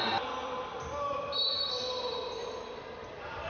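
Referee's whistle blown twice in a sports hall, each blast a steady shrill tone. The first cuts off under half a second in and the second comes about one and a half seconds in, signalling that the free kick may be taken. Crowd voices run underneath.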